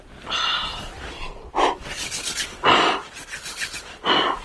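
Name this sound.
breath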